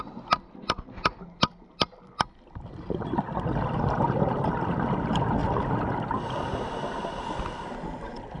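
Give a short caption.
Scuba regulator breathing underwater.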